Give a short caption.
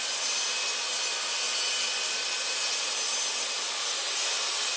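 DeWALT DWE7485 jobsite table saw running steadily and cutting through wood, throwing sawdust out of its dust port.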